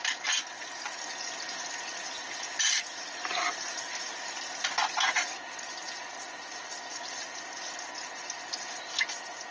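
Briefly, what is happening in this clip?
Kitchen faucet running into a sink while dishes are washed by hand.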